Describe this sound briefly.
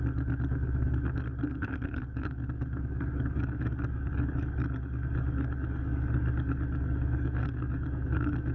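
Jointer running at a steady pitch, its motor and cutterhead humming.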